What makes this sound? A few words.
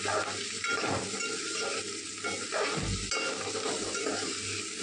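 frying food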